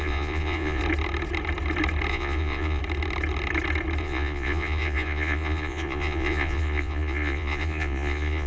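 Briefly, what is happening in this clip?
Honda ATV engine running steadily as the four-wheeler rides along a rocky dirt trail, with a constant low rumble and no marked revving.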